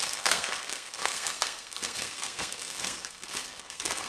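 A blue plastic mailing bag crinkling and rustling as it is pulled open and handled, with a run of short irregular crackles.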